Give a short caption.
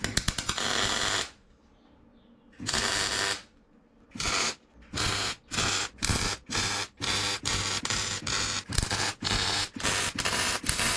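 MIG welder stitch-welding steel box section.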